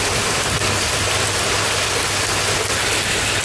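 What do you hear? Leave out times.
Steady rain falling.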